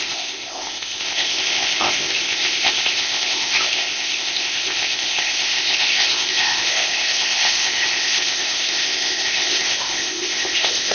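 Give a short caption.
Raw chicken pieces frying in hot oil in a nonstick frying pan: a steady sizzling hiss, with a few light clicks and knocks as pieces go into the pan.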